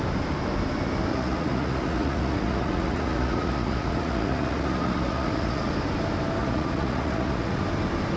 Dovozna cesta, Maribor, Slovenia - corners for one minute
one minute for this corner: Dovozna cesta
20 August 2012, 19:05